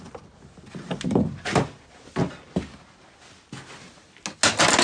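Wooden shed door being opened, with a series of thunks and knocks, then a loud rough noise about half a second long near the end.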